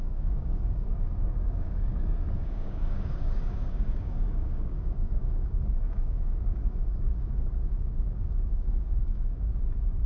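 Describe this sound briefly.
Steady low rumble of a car driving, road noise heavy in the bass.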